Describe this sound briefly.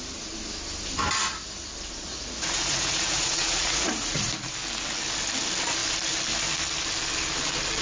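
Chopped onion and tomato sizzling in hot oil in a kadhai, a steady frying hiss.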